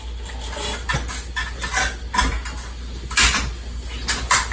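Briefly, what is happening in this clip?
Scattered light clicks and knocks of plastic toy trucks being handled and set down on a wooden table, coming irregularly a few at a time.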